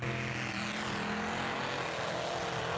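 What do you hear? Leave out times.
Mud truck engines revving hard as the trucks spin their oversized tires through mud and sand.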